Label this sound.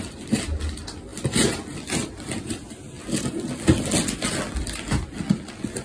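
wrapping paper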